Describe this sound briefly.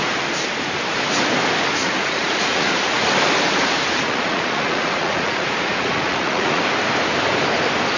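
Lake waves washing onto the shore with wind, a steady rushing noise that swells and eases gently.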